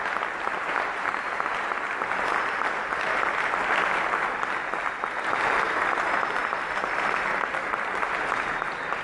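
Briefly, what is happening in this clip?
Audience applauding steadily for the standing seniors.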